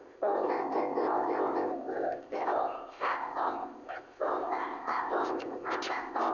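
Kenneled Pakistani Bully Kutta dogs barking almost without pause, the barks running together, with a few sharp clicks near the end.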